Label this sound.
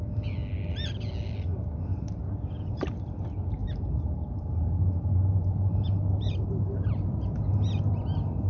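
bird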